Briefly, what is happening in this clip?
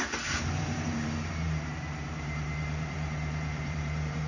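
Pickup truck engine started with the starter.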